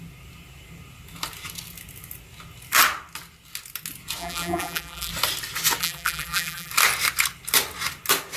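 Foam fuselage halves of a small RC airplane being pried apart against something stuck hard inside: a sharp snap about a third of the way in, then irregular crackling and tearing with several louder cracks over the second half as the bond gives way.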